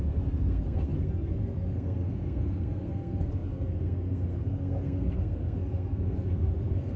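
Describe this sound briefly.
Hydraulic excavator's diesel engine running steadily while the boom and bucket dig, heard from inside the operator's cab, with a few faint knocks.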